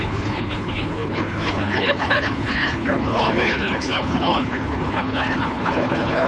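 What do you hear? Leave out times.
Lobster boat's engine running steadily under a person talking.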